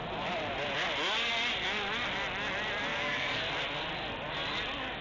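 Several radio-controlled 2WD off-road buggies racing, their motors whining together in overlapping pitches that rise and fall as they accelerate and brake around the track.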